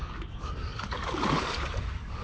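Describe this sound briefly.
Fixed-spool carp reel being wound while playing a hooked carp to the net, its mechanism clicking irregularly over a steady low rumble.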